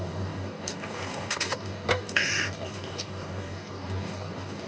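Eating by hand from a stainless steel plate: fingers scraping and gathering rice on the metal, and chewing mouth sounds, with scattered sharp clicks and the loudest brief scrapes about two seconds in. A steady low hum runs underneath.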